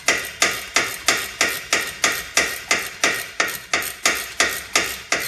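Ratchet wrench clicking about three times a second as it runs in the hub-and-bearing mounting bolts through the steering knuckle.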